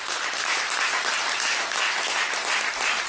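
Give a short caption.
Audience applauding.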